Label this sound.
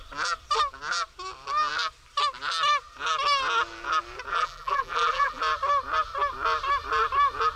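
dove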